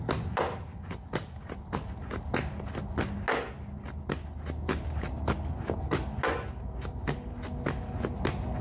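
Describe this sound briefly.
A deck of tarot cards being shuffled by hand: a steady run of soft card flicks.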